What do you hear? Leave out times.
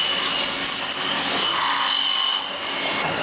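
CNC drilling center's spindle driving a drill into a metal plate under a coolant flood: a steady high whine over the hiss and splash of coolant.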